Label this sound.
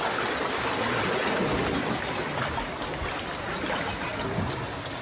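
water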